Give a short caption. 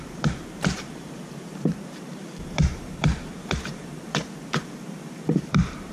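Sharp wooden knocks and chops, irregular and coming in clusters, of sticks being split into kindling with a blade on a log.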